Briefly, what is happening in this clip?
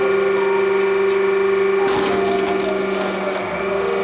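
A hydraulic press's pump motor hums steadily while the ram crushes a block of ice.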